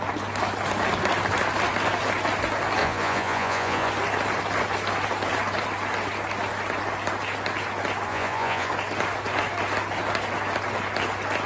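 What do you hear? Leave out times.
An audience applauding.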